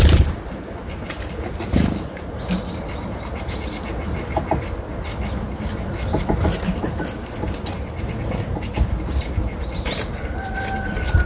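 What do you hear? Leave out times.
Small birds at a wooden seed feeder.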